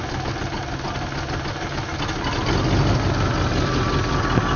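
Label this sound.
truck engine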